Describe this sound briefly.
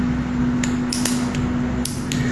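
A man yawning behind his hand, over a steady hum.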